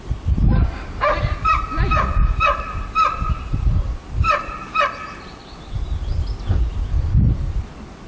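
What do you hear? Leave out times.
Geese honking repeatedly through the first part.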